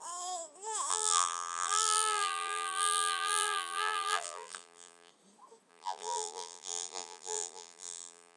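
Young baby vocalizing: a few short squeals, then one long wavering wail-like cry of about two and a half seconds, then several shorter coos.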